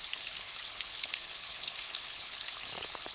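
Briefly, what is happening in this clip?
Sliced mushrooms frying in oil in a non-stick pan over a gas burner: a steady sizzle with scattered small pops.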